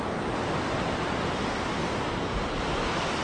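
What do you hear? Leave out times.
Ocean surf breaking and washing up a sandy beach, a steady rush of waves, with wind on the microphone.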